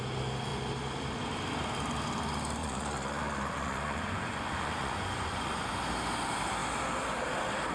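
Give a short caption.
Road traffic, with cars and trucks passing.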